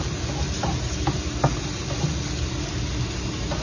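Pancake batter sizzling softly in a frying pan, with a few faint ticks.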